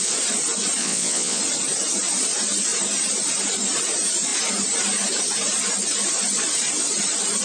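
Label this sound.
spray nozzle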